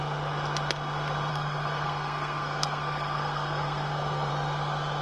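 Hot-air heat gun running steadily with an even whir, with a couple of small clicks from vinyl film being pressed and handled.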